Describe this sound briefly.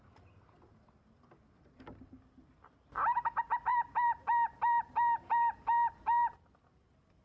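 Zebra dove (perkutut) cooing.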